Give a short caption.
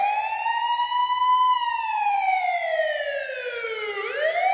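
Police siren wailing.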